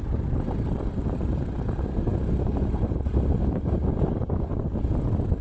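Motorcycle climbing a rough uphill dirt track, its engine running under load, with heavy wind buffeting on the microphone.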